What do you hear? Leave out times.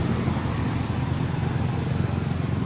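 Motor vehicle engine running nearby.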